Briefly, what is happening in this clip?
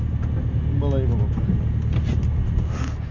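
Muffled voices over a steady low rumble, with clicks and rustles of a headset lead and the camera being handled.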